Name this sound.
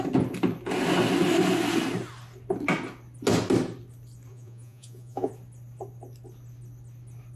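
cordless screwdriver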